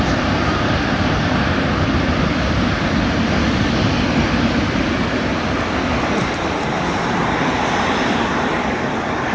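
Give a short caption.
Aircraft engines running.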